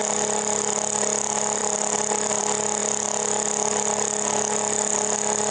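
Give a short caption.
A couple of small clicks in a quiet room.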